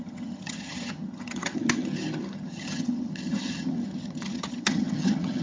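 Abrasive paper being pushed and wedged by hand into the clamping slot of a drum sander's drum: scattered clicks with paper rustling between them.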